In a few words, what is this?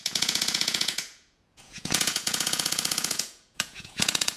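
rivet gun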